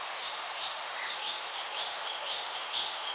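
A bird chirping over and over, short rising-and-falling chirps about two or three a second, starting just under half a second in, over a steady background hiss.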